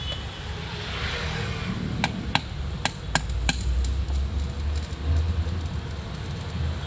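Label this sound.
hammer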